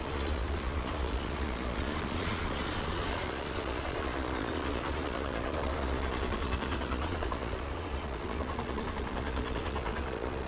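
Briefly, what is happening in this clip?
Double-stack intermodal freight cars rolling past: a steady rumble of steel wheels on the rails, with scattered sharp clicks.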